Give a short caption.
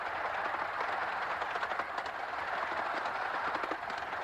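Romney, Hythe & Dymchurch Railway No.5, a 15-inch gauge 4-8-2 miniature steam locomotive, running steadily along the line: an even, unbroken rush of the engine and wheels on the track.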